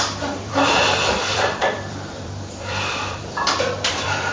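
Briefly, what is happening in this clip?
Irregular metallic clinks and clanks of gym equipment, barbell weight plates rattling as the bar is pressed.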